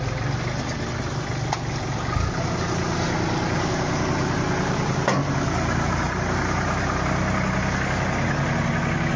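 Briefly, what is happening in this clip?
Kubota compact diesel tractor's engine running steadily while its front-end loader works logs.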